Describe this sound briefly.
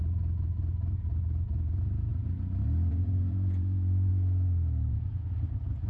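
Off-road vehicle's engine pulling through mud on throttle, the revs rising and falling in several surges with a steadier low drone between them.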